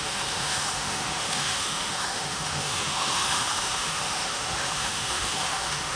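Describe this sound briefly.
Thick palm-jaggery mango pachadi sizzling in a nonstick pan as it cooks down, stirred with a wooden spatula. There are a few light knocks of the spatula.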